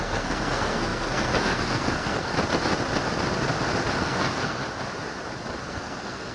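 Wind rushing over the microphone of a camera mounted on a moving motorcycle at road speed, a steady loud roar of wind and road noise.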